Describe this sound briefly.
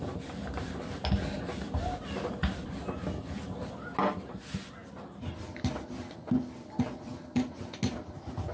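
Light knocks and taps of a wooden rolling pin and hands on a wooden cutting board while soft dough is rolled out.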